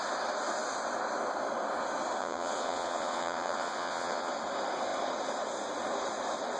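Handheld propane torch burning with a steady hiss, its flame heating an aluminum snow shovel blade for brazing with an aluminum brazing rod.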